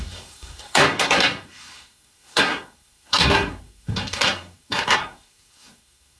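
A dog's paws stepping into and shifting about in a plastic tub: a run of irregular knocks, ending about five seconds in.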